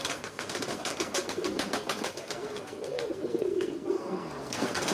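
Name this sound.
pigeon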